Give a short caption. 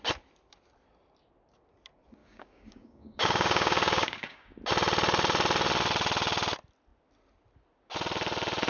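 Airsoft guns firing: scattered single shots.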